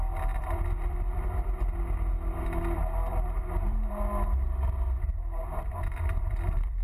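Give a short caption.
Renault Clio Williams' 2.0-litre 16-valve four-cylinder engine heard from inside the cabin.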